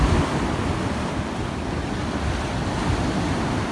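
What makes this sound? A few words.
waves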